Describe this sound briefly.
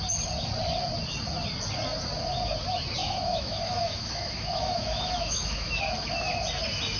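Several birds calling.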